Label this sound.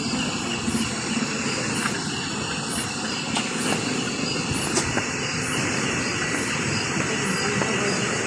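cricket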